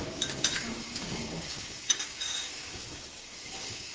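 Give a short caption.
Plastic-gloved hands mixing and squishing a soft cream mixture in a ceramic bowl, a steady rustling with a few sharp clicks of hands or fingers against the bowl.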